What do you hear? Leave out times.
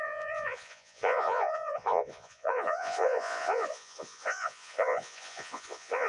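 Rabbit hounds baying on a rabbit track.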